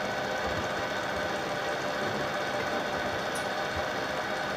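Bridgeport vertical milling machine running steadily, its bull-nose end mill taking a light squaring cut along the edge of a steel plate.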